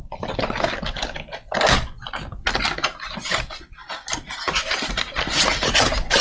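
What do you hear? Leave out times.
A cardboard trading-card hobby box being torn open by hand and its card packs unwrapped: irregular tearing, rustling and crinkling of cardboard and pack wrappers, with scattered sharp clicks and taps.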